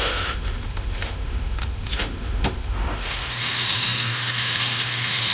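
A few light clicks and scrapes of the plastic kit figure being handled. About three seconds in, a flex-shaft rotary tool runs steadily with a hiss as its bit grinds into the figure, cutting a recess for a magnet. It stops shortly before the end.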